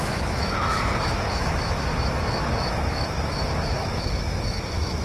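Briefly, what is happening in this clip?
Evening outdoor ambience.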